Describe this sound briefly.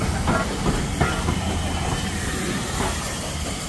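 Steam locomotive running past and drawing away, with sharp clicks and knocks from wheels and rails over a low rumble and steam hiss that fade steadily as it recedes.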